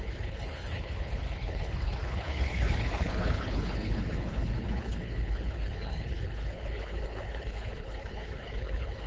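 A vehicle engine idling steadily with a low rumble, with a brief swell in the noise around two and a half to three and a half seconds in.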